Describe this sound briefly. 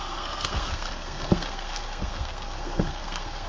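Rain pattering on a car's windshield and roof, heard from inside the car.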